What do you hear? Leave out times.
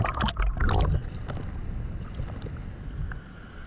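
Shallow sea water lapping and sloshing against a camera held at the water surface, with a low rumble of moving water.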